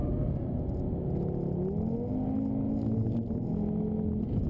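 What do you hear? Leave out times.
Audi TT RS turbocharged 2.5-litre inline-five engine heard from inside the cabin, pulling hard at mid-to-high revs over road and tyre noise.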